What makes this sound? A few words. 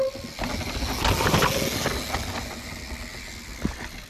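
mountain bike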